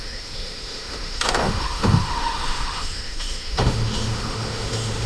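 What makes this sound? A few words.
insects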